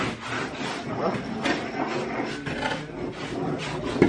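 Indistinct voices over irregular knocks and clatter, with one louder knock about four seconds in.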